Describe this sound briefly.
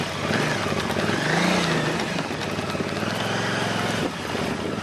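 Motorcycle engine running under way, its revs rising and falling again and again as it is ridden over rough ground. Wind buffets the microphone throughout.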